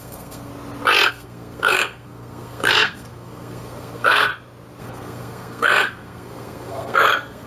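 A toucan giving a series of six short, harsh calls, spaced about a second to a second and a half apart.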